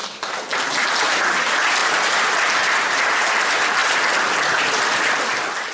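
Audience applauding at the end of a choral piece: a few scattered claps that build within about a second into full, dense applause, easing slightly near the end.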